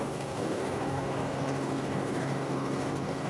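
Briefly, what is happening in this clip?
Helicopter engine and rotor running steadily, heard from inside the cabin.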